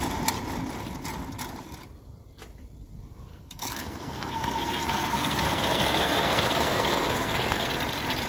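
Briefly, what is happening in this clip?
Two spirit-fired Falk live-steam tinplate locomotives running double-headed with a freight train, a steady hissing, clattering run of the engines and their wheels on the tinplate track.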